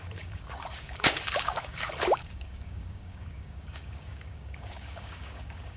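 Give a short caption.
Water splashing and sloshing in a flooded rice paddy as a person wades and plants rice seedlings into the mud.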